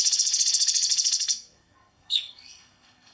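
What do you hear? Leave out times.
Recorded songbirds singing.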